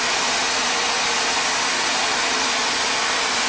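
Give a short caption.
Steady rushing hiss, even and unchanging, with a faint low hum beneath it.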